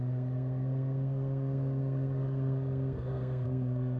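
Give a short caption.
Nissan Skyline GT-R R33 V-Spec's twin-turbo straight-six running at steady revs under way.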